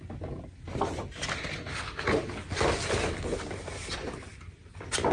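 Paper rustling and soft knocks as a picture book is handled and its pages turned, the loudest knock about two and a half seconds in.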